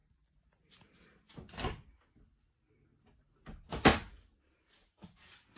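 A door inside the RV being opened and shut, with handle and latch clicks. There is a clatter about two seconds in, a louder knock and rattle about four seconds in, and lighter clicks near the end.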